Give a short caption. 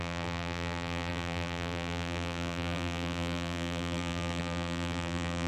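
John Deere 8345RT tracked tractor's diesel engine running steadily while pulling a power-harrow seed drill through the field.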